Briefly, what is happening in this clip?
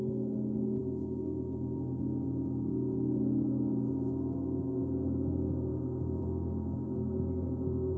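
A gong ringing on and on in a dense, steady wash of many overlapping tones.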